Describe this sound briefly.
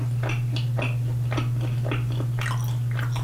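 Close-up chewing and biting of sauce-glazed boneless fried chicken, with many small crackles and wet crunches, over a steady low hum.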